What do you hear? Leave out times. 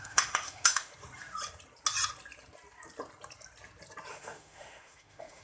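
A steel spoon and a wooden spatula clicking and scraping against a cooking pan as yogurt is scraped off the spoon and stirred wetly into a thick chicken curry.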